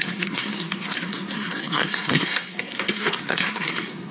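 Clear plastic lure packaging crinkling and crackling as it is handled, with many irregular sharp crackles.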